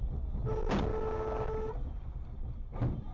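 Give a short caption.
Heavy road and engine rumble from a moving car.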